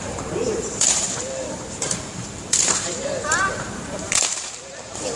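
Badminton racket striking the shuttle three times, each a sharp crack about a second and a half apart, in a reverberant sports hall.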